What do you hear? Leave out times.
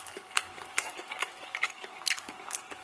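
Metal spoon clinking and scraping against an enamel saucepan as mashed potatoes and liver are mixed and scooped, in many short sharp clicks.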